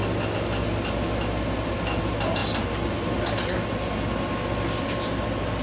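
Steady low room hum with a few faint, scattered clicks and rustles from hands, clothing and the treatment table as the patient's legs are handled. No loud joint crack.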